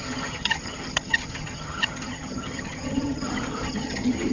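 Steady high-pitched insect trilling from the pond bank, with two sharp clicks about a second in.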